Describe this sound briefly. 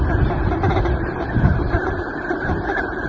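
Steady, dense din of a large flock of Eurasian wigeon and northern pintail on the water, many calls blending into one continuous mass of sound.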